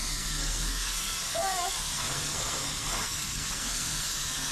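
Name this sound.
spray can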